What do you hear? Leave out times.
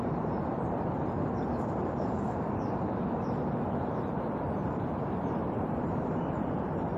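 Steady rushing background noise that stays unchanged throughout, with a few faint high chirps.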